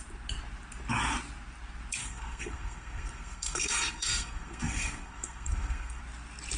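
Spoon and fork clicking and scraping on a plate and bowl, with chewing and mouth sounds of someone eating, in short scattered clicks and a few louder bursts.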